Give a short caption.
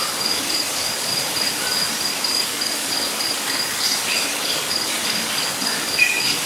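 An insect chirping outdoors: a steady high-pitched note that pulses evenly.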